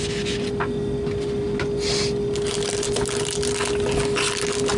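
Packaging being handled: paper and cardboard rustle with a few light taps. From about halfway in there is dense crinkling as the radio is lifted out of its box in a plastic bag. A steady hum runs underneath.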